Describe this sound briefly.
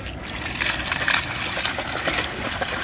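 Water splashing and lapping as an Akita plays in the water, over a steady low rumble.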